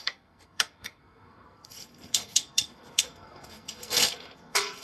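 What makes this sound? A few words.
hand tools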